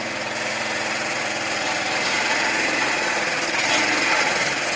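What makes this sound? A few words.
power barrow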